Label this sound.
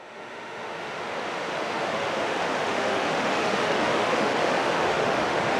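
ocean surf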